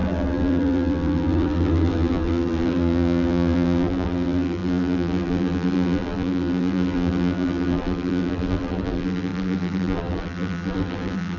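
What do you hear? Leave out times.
Dune buggy engine running steadily under way.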